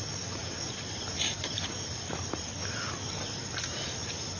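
Crickets chirring as a steady high-pitched chorus, with a few faint clicks.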